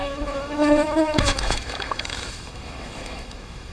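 A fly buzzing close to the microphone for about two seconds, with one sharp click partway through.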